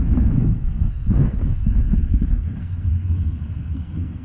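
Model steam locomotive and tender rolling on the track right beside the microphone: a low rumble of wheels and drive, with one click about one and a half seconds in. The rumble eases off a little past halfway as the train slows almost to a stop.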